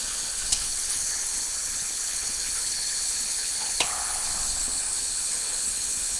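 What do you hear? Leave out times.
Dental handpiece with its water spray, together with the suction tip, hissing steadily in the patient's mouth as the root canal post space in a molar is drilled wider for a post that fits too tightly.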